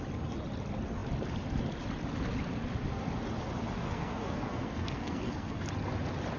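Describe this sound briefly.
Steady low rumble and hiss of wind and choppy bay water, with a faint low engine hum from a passing harbour cruise boat.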